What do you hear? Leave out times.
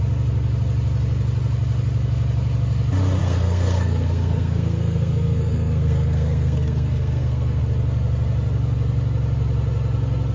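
Semi truck's engine running under way, a steady drone heard from inside the cab.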